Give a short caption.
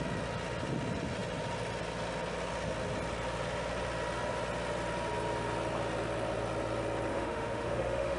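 Deutz four-cylinder diesel engine of a 2000 Bobcat 863 skid steer running steadily.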